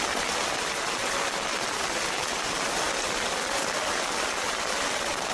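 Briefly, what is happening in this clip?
Steady heavy rain falling, an even hiss with scattered single drops ticking close by.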